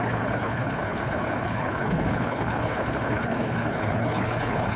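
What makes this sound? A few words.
fire truck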